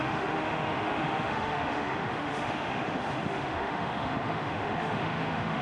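Semi truck's diesel engine running as the truck pulls slowly in, a steady noise without pauses.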